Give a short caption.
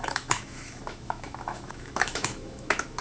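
Small foundation bottles being handled and set into a foam-held divider in a makeup case: a string of light, irregular clicks and taps as the bottles and their caps knock against each other and the divider.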